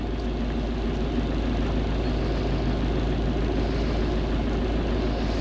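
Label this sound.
car engine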